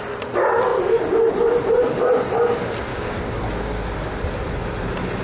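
A dog barks several times in quick succession, starting about half a second in. After that a steady low rumble of wind and tyres from a moving electric scooter takes over.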